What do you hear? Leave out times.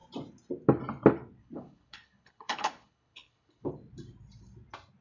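Kitchen cleanup: irregular clattering and knocks of cookware and utensils being handled and moved around the cooking area.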